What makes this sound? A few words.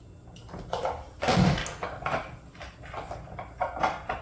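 plastic toy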